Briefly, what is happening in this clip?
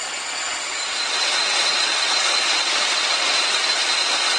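A switch clicks on the EFCO portable gate-valve grinding machine, and its electric motor starts. It runs steadily with a high whine as the rotating head grinds the valve's seal seat.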